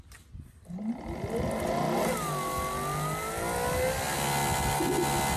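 Greenworks Pro 3000 PSI electric pressure washer's brushless motor and pump starting up and building pressure. About half a second in, a whine rises in pitch and then settles into a steady hum made of several tones.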